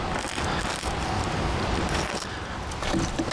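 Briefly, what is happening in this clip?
Handling sounds of a Swiss Army knife cutting a crisp-crusted small pizza on a wooden table.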